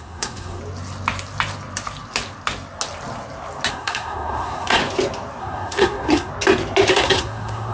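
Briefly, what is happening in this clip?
Wooden chopsticks mixing grated zucchini and carrot batter in a glass baking dish.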